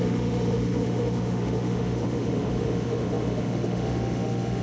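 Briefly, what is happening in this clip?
Aquarium pump or filter running: a steady electric hum with water pouring and churning through the tank's circulation.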